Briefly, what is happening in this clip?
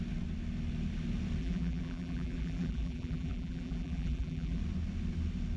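Cessna 152's four-cylinder Lycoming O-235 engine and propeller running at power, heard inside the cabin during the take-off roll.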